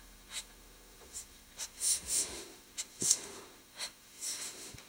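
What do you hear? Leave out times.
Black marker pen drawing on paper: faint, short strokes of the felt tip across the paper, coming irregularly as small shapes are inked.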